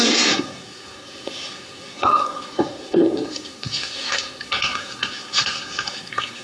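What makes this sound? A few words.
tableware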